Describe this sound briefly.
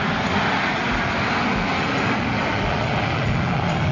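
F-16 fighter jet's engine at full power on its take-off run, afterburner lit: a loud, steady rush of jet noise.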